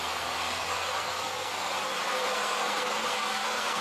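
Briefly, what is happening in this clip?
Racing truck's turbo-diesel engine heard from inside the cab, running hard under full throttle.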